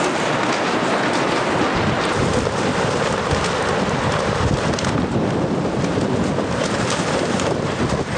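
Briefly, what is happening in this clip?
Strong gusty wind buffeting the microphone in a steady, loud rush, with frequent short crackles and rattles through it.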